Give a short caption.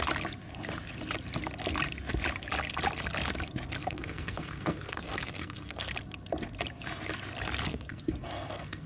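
Water sloshing, trickling and dripping as hands dip, squeeze and crumble a lump of soaked red dirt in a plastic tub of water, in irregular bursts with short pauses.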